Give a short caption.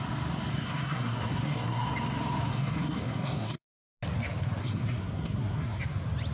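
Steady low rumble of road traffic.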